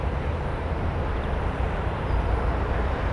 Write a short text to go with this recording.
walk from KPN office to Maanweg. Traffic. Soundfield Mic (ORTF decode from Bformat) Binckhorst Mapping Project